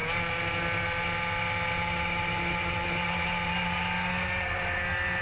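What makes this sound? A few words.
go-kart engine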